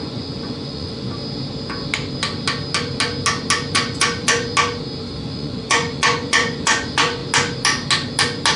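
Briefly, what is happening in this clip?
Small hammer tapping the oil pump gear into a Ford flathead V8 block, metal on metal, driving the gear home.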